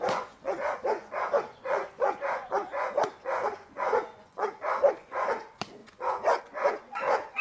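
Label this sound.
dog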